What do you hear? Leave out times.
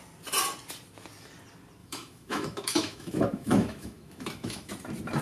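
Irregular metallic clinks and knocks of a wrench and bolt at a golf cart's rear leaf spring shackle as the shackle bolt is worked loose and pulled out.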